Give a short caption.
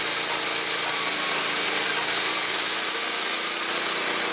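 Wood-Mizer LT15 band sawmill cutting a white oak log: its gas engine runs steadily under load as the band blade saws through the wood.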